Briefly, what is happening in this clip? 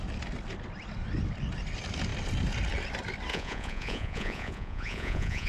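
Electric RC rally car driving over rough dirt and gravel.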